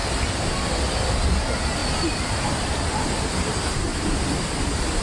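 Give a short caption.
Steady outdoor rumble and hiss with no clear rhythm, with brief faint voices of people walking nearby.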